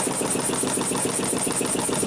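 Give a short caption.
Small model single-acting steam mill engine running fast, with rapid even exhaust beats and a steady hiss, driving an aluminium model oil pump jack by belt. Its walking beam and linkages work along with the engine.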